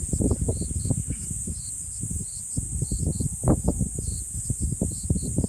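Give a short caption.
Insects chirping.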